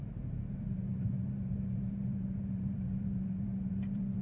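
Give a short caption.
Engine of a towbarless aircraft pushback tug running, heard from inside its cab as the tug moves up to the nose wheel.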